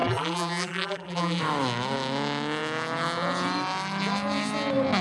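Rally car engine revving hard, its pitch climbing, dropping about two seconds in and again near the end, and climbing back each time.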